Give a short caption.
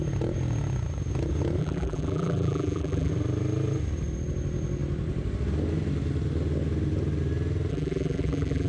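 Yamaha sport motorcycle engine heard from the rider's seat, pulling away and accelerating at low town speeds. The revs climb and fall several times.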